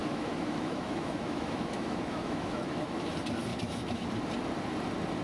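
Steady rushing cockpit noise of a Boeing 737 on approach: air streaming past the nose and windscreen over the hum of the engines. A few faint clicks come through about one and a half to three and a half seconds in.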